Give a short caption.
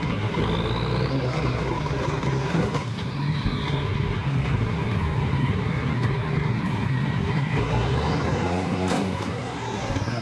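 Monster mud truck's engine running and revving up and down repeatedly while the truck is stuck on top of a junked car. A high whine rises and falls with each burst of revs, several times over.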